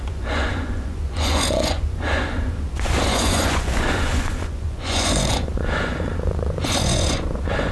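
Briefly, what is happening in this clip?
Snoring in sleep.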